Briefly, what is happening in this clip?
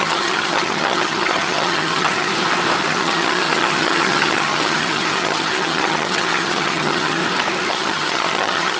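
A motor vehicle running steadily on the move, its engine note under constant road and wind noise.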